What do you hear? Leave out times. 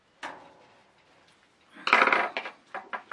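Pliers and other metal hand tools clinking and knocking while working on a carved wooden fishing lure: a string of sharp clicks and clacks.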